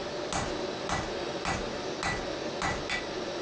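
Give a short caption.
Hand hammer striking red-hot steel on an anvil while forging a drawknife blade.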